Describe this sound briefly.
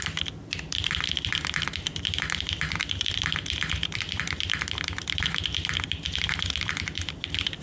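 Typing on a mechanical keyboard with vintage Cherry MX Black linear switches lubed with Stem Cream, in an aluminium plate with GMK keycaps.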